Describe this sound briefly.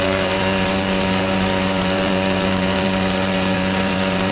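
Sig Kadet Senior RC model airplane's engine running steadily in flight, heard close-up from on the airframe.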